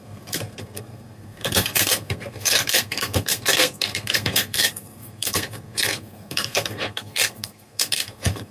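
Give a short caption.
Large plastic toy building blocks clicking and clacking as they are handled, set down and pressed onto a plastic baseplate: irregular sharp clicks, often in quick clusters.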